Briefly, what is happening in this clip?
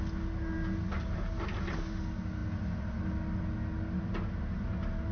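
Excavator's diesel engine running steadily, heard from inside the cab, with a hydraulic whine that shifts in pitch as the boom and bucket are worked. A few sharp knocks break in along the way.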